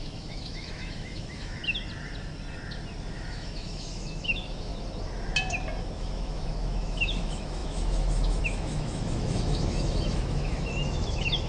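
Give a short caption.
Birds chirping in short, scattered calls over a low background rumble, with a steady high-pitched hiss underneath.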